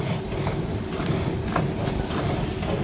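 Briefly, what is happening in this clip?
Cow being milked by hand: milk squirting in quick, uneven strokes into a steel pail full of froth.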